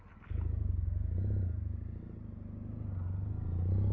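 Triumph T100 sidecar outfit's parallel-twin engine pulling away under throttle. The engine note jumps up about half a second in, eases slightly midway, then builds again before dropping back near the end.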